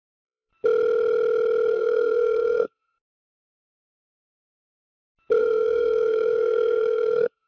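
Telephone ringback tone: a steady beep about two seconds long, sounding twice with a gap of about two and a half seconds, while the call rings unanswered.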